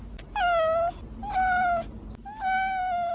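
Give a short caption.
A blue-eyed white cat meowing over and over.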